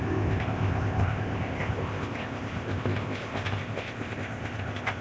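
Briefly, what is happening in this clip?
GE GEA-class diesel-electric locomotive No. 4532 pulling a passenger train away from the station.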